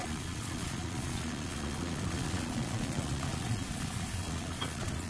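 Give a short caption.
Coarsely chopped aromatics with galangal, lemongrass and kaffir lime leaves sizzling in hot oil in a frying pan, stirred with a spatula that scrapes lightly now and then.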